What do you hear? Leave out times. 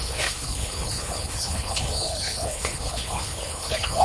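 Birds calling.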